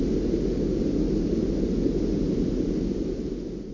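Steady low, rumbling background noise with no voice or tune, fading out near the end.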